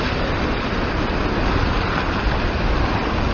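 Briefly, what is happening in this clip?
Wind buffeting the microphone over the steady wash of ocean surf.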